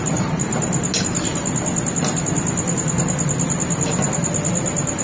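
Metal spoon clinking against a pan while stirring and turning shengole dumplings in boiling curry. There are three light clinks, the loudest about a second in, over a steady low background.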